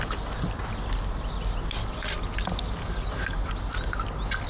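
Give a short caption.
Marinated raw poultry being pushed by hand onto a metal skewer: scattered wet squelches and sharp clicks of the skewer, with a steady low background hum.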